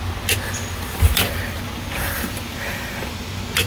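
Three sharp clicks of plastic rocker switches on a boat's console switch panel being pressed to turn on the dock lights.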